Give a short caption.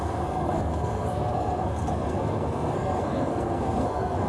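ED9E electric multiple unit running at speed, heard from inside the passenger car: a steady rumble of wheels on rails, with a few faint clicks.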